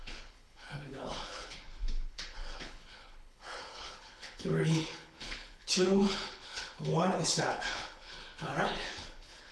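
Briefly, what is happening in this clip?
A man breathing hard through a bodyweight cardio interval.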